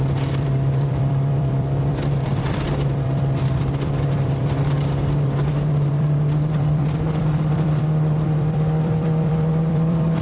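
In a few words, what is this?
car engine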